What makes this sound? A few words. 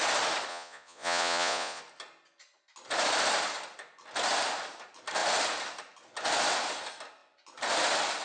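power hammer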